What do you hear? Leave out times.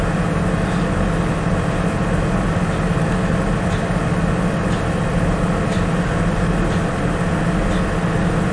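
A steady low mechanical hum.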